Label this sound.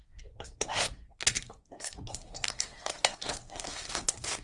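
packaging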